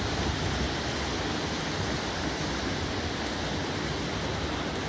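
Steady rushing noise of surf and wind, with a low rumble underneath.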